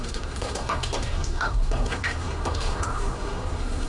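Shrimp cakes deep-frying in hot palm oil in a small steel saucepan: a steady sizzle, with a few sharp clicks as metal tongs turn the cakes against the pan.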